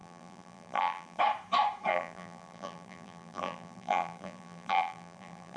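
Dog barking in short, sharp, fairly high barks, about nine of them in quick bunches starting about a second in.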